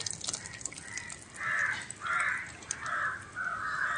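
A bird calling outdoors in a run of about five short caws, roughly two-thirds of a second apart, starting about one and a half seconds in.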